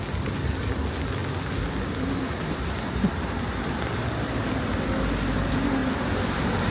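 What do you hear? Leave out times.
Car traffic on a rain-wet street: a steady low rumble of engines and tyres.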